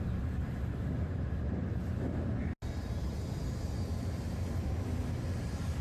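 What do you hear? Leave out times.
Steady low rumble of outdoor city ambience, with no distinct events.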